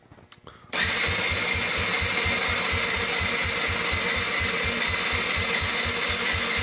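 Electric starter cranking a 1999 Yamaha Badger 80cc single-cylinder four-stroke ATV engine, which starts about a second in with a steady whine and a fast, even beat of compression strokes, and never fires. It is a cold no-start with the choke fully on, which the owner traced to too-tight intake valve lash letting compression escape.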